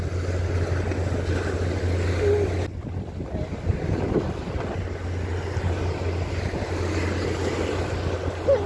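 Surf washing up on a sandy beach, a steady rush of breaking waves, with wind rumbling on the phone's microphone. A short voice is heard near the end.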